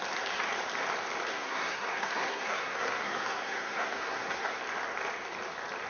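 Congregation applauding: steady clapping from many hands that eases slightly near the end.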